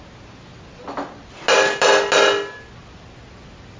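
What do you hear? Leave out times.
Hand hammer striking a sheet-metal strip on a workbench to shape the edge of a bodywork repair piece.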